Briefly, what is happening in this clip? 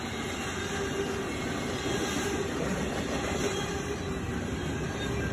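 Double-stack intermodal freight cars rolling steadily past, steel wheels rumbling on the rails, with steady squealing tones from the wheels over the rumble.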